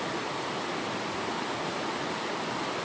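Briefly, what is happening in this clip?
Waterfall rushing in a continuous, even roar of falling water that never changes in level or character.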